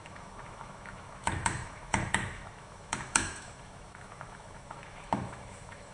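Wooden spoon tapping against an aluminium saucepan of cooked lentils: three quick pairs of taps, then two single knocks further on.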